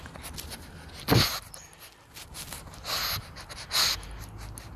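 A pug puppy breathing noisily through its nose right against the phone: one sharp nasal burst about a second in, then two breathy puffs near three and four seconds. There are small rubbing clicks as its face brushes the phone.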